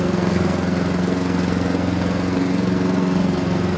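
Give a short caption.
Walk-behind petrol rotary lawn mower running steadily while it is pushed across the grass cutting, its engine note holding even throughout.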